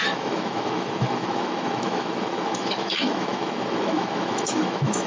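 Low room tone with a few short, soft clicks, the most distinct about a quarter second in and about three seconds in.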